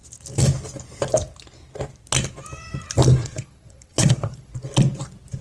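Slime in a plastic cup being pushed and pumped with a finger, squelching out trapped air as a string of about six short fart noises, with one drawn-out squeaky one about halfway through.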